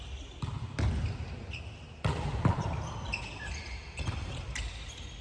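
Volleyball being struck and played during a rally on an indoor court: several sharp smacks of hands and arms on the ball, the loudest pair about two seconds in, each ringing on in the echo of a large hall.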